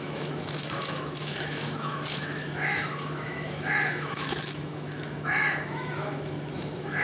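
A bird calling faintly in the background, four short calls spaced a second or more apart, over a steady low hum, with a few faint clicks.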